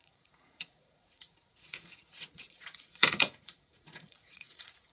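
Thin insulated wire being unwound from a clear plastic baseplate compass by hand: scattered light rustles and clicks, with one louder knock a little over three seconds in.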